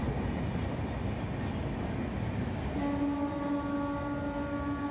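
A passenger train running through the station with a steady low rumble. About three seconds in, a locomotive horn sounds one long, steady blast that is still held at the end.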